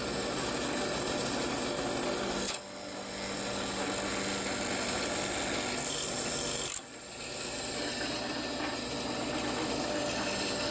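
Drill press running, its bit boring a 3/8-inch hole through PVC pipe: a steady motor hum with the noise of the cutting. The sound drops away briefly twice, about two and a half and six and a half seconds in.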